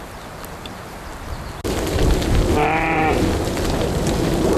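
A sheep bleats once, a single quavering bleat of under a second, about two and a half seconds in, over a quiet background.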